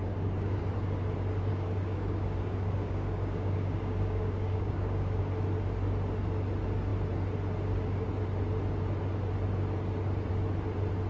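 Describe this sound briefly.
MTR C-train door chime as the doors open at the station.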